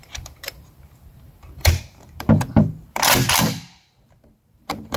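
Type 81 rifle's metal receiver top cover being fitted back on: a series of metal clicks and clacks, with a sharp clack a little under two seconds in and a longer rattling clatter just after three seconds.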